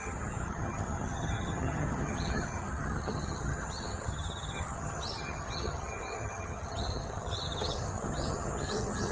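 Rural outdoor ambience: short high chirps repeat every second or so over a steady high hiss of insects.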